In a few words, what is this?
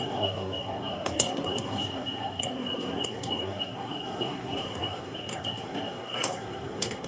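chirping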